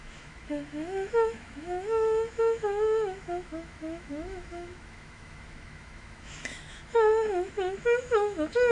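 A woman humming a tune to herself, closed-mouthed, in two phrases: a longer one of about four seconds, then after a pause a shorter one near the end. A faint click comes just before the second phrase.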